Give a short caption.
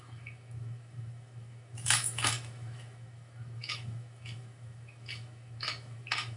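A person chewing a bite of a raw green chile pod.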